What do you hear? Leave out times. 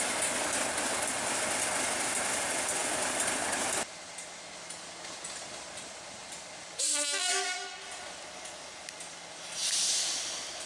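English Electric Class 37 diesel locomotive's V12 engine running close by.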